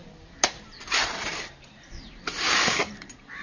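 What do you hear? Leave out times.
A long-handled hoe chopping into sandy, stony soil and scraping out the loose earth while a pit is dug.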